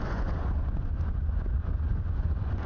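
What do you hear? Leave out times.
Car driving at speed on a highway, heard from inside the cabin.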